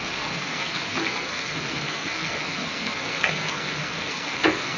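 Shallow stream running steadily over rock, with a few brief splashes as water sloshes in and out of a metal gold pan being swirled and dipped to wash out the light sediment.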